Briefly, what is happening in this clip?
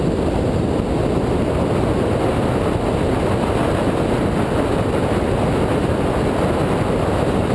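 2004 Mini Cooper S being driven at speed on a race track, heard as a steady, loud rush of wind and road noise with no distinct engine note standing out.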